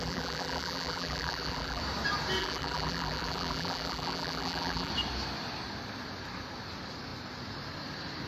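Automatic car wash running: a steady mechanical whir with a faint high whine and a low rumble, easing slightly about six seconds in, with a few light clicks.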